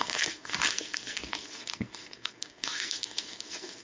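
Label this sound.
plastic sleeve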